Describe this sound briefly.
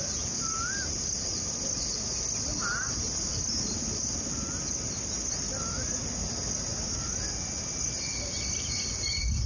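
Steady high-pitched insect chorus running throughout.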